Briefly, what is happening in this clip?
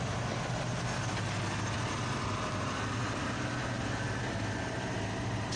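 A Ural 6x6 truck's engine running as it fords a fast river, with rushing and splashing water over the engine note.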